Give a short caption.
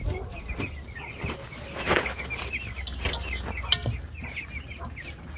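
A mixed flock of young meat chickens and three-week-old ducklings peeping and clucking continuously in many short, high calls.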